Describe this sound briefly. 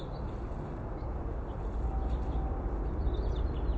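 Outdoor ambience of birds calling on and off.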